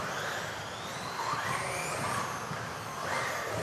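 Electric off-road RC cars racing round an indoor track: the high whine of their motors rises in pitch twice, about one and a half seconds in and again near the end, over a steady noisy hiss.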